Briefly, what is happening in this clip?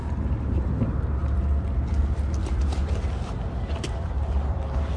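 Outdoor background: a steady low rumble with faint scattered rustles and a few light ticks, as of someone moving about among dry straw mulch in a garden.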